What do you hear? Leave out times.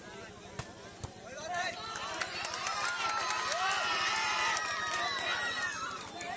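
Volleyball rally.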